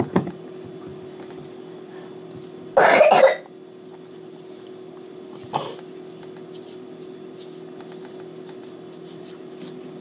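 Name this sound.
cough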